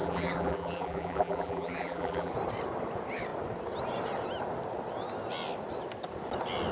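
Many short, high calls from a mixed gathering of waterbirds, scattered and overlapping, over a steady rushing background noise.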